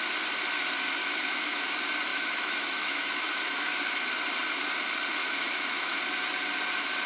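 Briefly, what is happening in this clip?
Electric food processor running steadily as it grinds a kibe mixture of ground meat and bulgur wheat.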